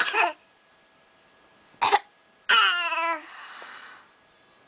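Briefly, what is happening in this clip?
A 10-month-old baby's giggling laughter in repeated fits, each run of laughs set off by short, sharp coughs from a person nearby.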